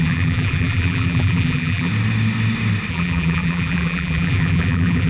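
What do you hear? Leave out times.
Audi Quattro Group 4 rally car's turbocharged five-cylinder engine, heard from inside the car under hard acceleration: the revs climb and drop back repeatedly through the gears.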